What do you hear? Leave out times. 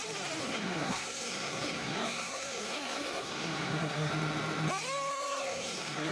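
Several Traxxas Slash RC short-course trucks racing, their motors whining up and down in pitch over and over as they accelerate and brake around the track, overlapping one another.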